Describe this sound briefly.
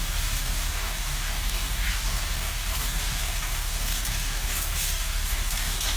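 Rat meat sizzling and crackling as it fries in a pan, the stir-fry stage before the coconut water is poured in, over a steady low rumble.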